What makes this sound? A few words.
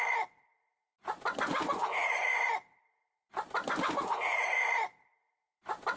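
chicken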